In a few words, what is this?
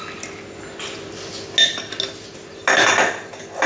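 pots and pans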